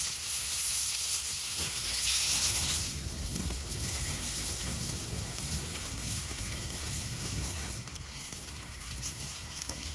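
Sliced wild mushrooms and red chili sizzling as they fry on a flat stone over a wood fire: a steady hiss with fine crackles and a low rumble underneath. It is loudest one and a half to two and a half seconds in and cuts off just before the end.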